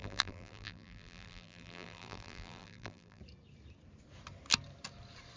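Fishing tackle handled in a kayak: a handful of sharp clicks and knocks, the loudest about four and a half seconds in, over a low steady rumble.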